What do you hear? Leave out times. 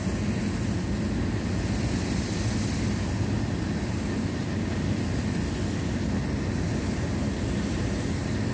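High-pressure spray wand at a self-serve car wash rinsing soap off a minivan: a steady hissing rush of water.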